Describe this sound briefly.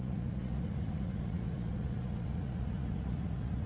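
Light aircraft piston engine and propeller running steadily in flight. By its sound it is not a Rotax, more than likely a Lycoming.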